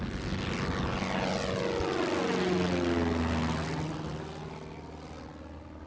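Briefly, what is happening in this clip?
Single-engine propeller light aircraft climbing out after takeoff and passing low overhead.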